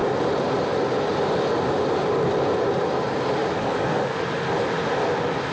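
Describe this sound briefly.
Steady road and engine noise from inside a vehicle cruising along an iced-over highway, with tyre noise on the wet, icy pavement.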